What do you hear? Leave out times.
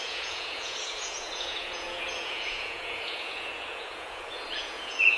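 Tomato and scrambled-egg sauce sizzling and bubbling in a pan, faint.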